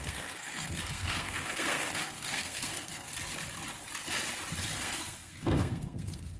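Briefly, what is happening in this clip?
Heavy downpour pelting a moving car, heard from inside the cabin.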